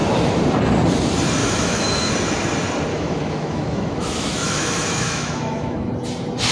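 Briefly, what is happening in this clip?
New York City subway train running, its steel wheels squealing in many short high-pitched bursts over a steady rumble.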